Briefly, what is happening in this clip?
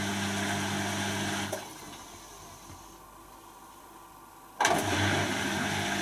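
Beko WTB741R2A washing machine draining.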